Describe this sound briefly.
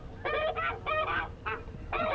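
A large flock of snow geese calling: many short, nasal honks overlapping in a continuous clamour.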